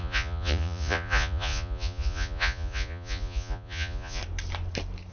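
A deck of oracle cards being shuffled by hand: a quick, irregular run of card-against-card flicks that thins out near the end.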